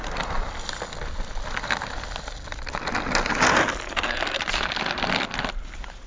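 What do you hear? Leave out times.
Dry dog kibble being poured out of a large sack onto grass and dry ground.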